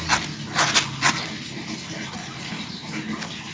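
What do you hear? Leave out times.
Fingers raking and picking through uncooked rice grains on a woven bamboo winnowing tray (nyiru), sorting out unhulled grains and grit.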